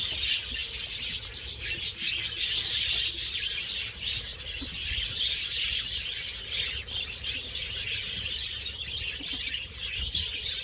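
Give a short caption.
A large flock of budgerigars chattering and warbling together in a dense, unbroken chorus.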